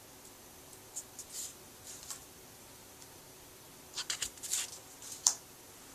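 Paper index cards being handled and swapped: a few short, papery rustles and flicks, with a cluster of them about four seconds in and a sharper flick a second later, over a faint steady hiss.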